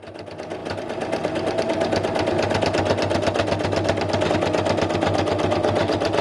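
Kenmore electric sewing machine running steadily as it stitches lace trim onto a cotton pillowcase, its needle going in rapid, even strokes of about ten a second over the motor's hum. It fades in at the start and stops near the end.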